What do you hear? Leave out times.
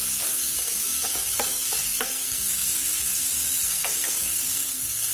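Chopped potatoes, onions, tomatoes and green chillies sizzling in oil in a kadai while a spatula stirs them.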